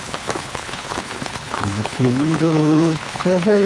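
Steady rain pattering, with sharp close drop hits. About two seconds in, a man's voice starts singing in long held notes, louder than the rain.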